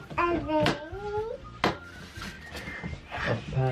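Sharp plastic clicks, three about a second apart, as the panels of a foldable plastic storage box are handled and snapped into place. A young child makes wordless, gliding vocal sounds over the first clicks.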